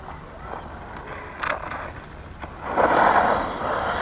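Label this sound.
RC truck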